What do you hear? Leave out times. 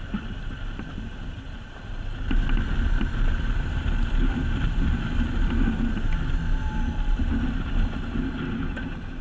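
BMW GS boxer-twin adventure motorcycle riding a gravel road: wind rushing over the camera microphone with the engine running underneath and a few sharp clicks.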